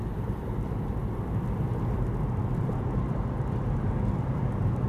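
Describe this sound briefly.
A diesel multiple-unit train runs slowly over a level crossing while the crossing's pulsing warning alarm sounds.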